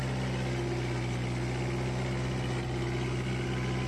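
Kubota MU4501 tractor's four-cylinder diesel engine running at steady speed under load, pulling an 11-tine cultivator through the soil; an even, unchanging engine note with no revving.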